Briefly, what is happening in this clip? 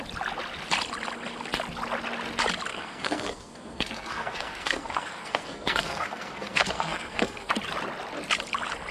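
Kayak paddling on calm water: irregular splashes and drips from the paddle blades, over the steady wash of the bow wave along the hull.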